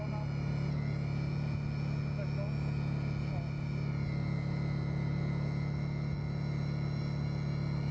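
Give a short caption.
Corded electric drill head spinning a hand-held ice core auger.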